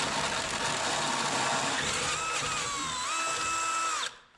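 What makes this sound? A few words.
drill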